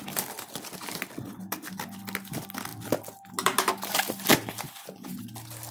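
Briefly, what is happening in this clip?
Plastic wrap and cardboard packaging crinkling and crackling as hands pull cellophane-wrapped boxes out of a torn cardboard parcel.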